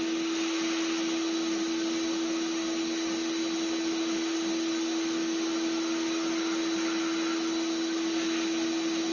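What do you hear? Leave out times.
Abrasive blast cabinet blasting rust and old paint off a pressed-steel toy truck bed: a steady hiss of air and grit from the nozzle, with a steady hum underneath.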